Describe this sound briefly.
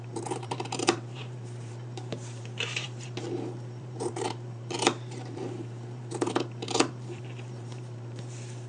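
Scissors snipping through fabric and cotton batting in a series of short, irregular cuts.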